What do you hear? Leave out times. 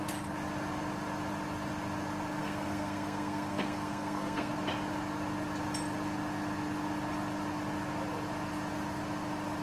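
Milling machine running with a steady mechanical hum, with a few faint light ticks.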